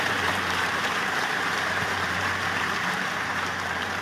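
Large audience applauding, a dense steady clapping that gradually dies down.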